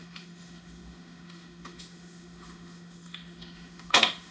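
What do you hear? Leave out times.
A person eating chicken wings by hand: scattered small clicks and mouth noises of biting and chewing over a steady low hum.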